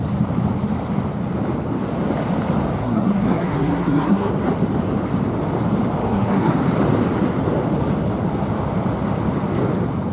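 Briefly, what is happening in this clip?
Wind buffeting the microphone over choppy sea water: a loud, steady rushing noise that swells and eases in gusts.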